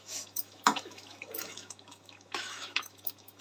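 Wheat rava upma bubbling and plopping as it simmers on low flame in a pan, with a spatula stirring through it. A few sharp knocks of the spatula against the pan, the loudest about half a second in.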